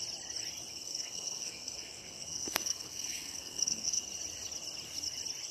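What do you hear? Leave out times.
Steady chirping of insects, crickets, over a low background rumble.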